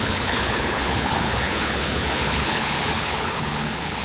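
A vehicle on a rain-wet street: a steady hiss of tyres on wet pavement over a low engine rumble, easing off near the end.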